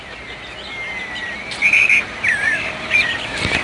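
Small birds chirping and twittering, short whistled notes that glide and wobble in pitch, loudest about two seconds in. A single sharp click sounds about three and a half seconds in.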